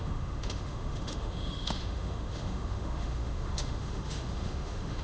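Urban street ambience: a steady low rumble with scattered sharp clicks and faint voices.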